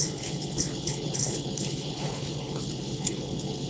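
Plastic craft wire rustling and clicking as it is threaded through a loop and pulled, a few sharp crackles in the first second and a half over a steady low hum.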